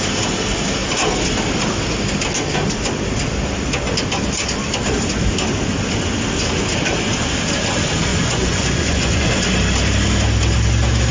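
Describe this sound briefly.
Steady rain during a typhoon with city traffic on wet roads below.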